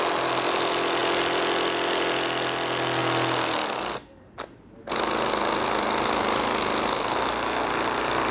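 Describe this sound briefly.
A small electric motor spinning a Lego inline-four engine model, its plastic crankshaft and pistons clattering rapidly and steadily.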